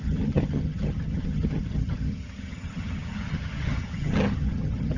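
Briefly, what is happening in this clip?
Wind buffeting the microphone over the rumble and rattle of a mountain bike running down a rough dirt trail.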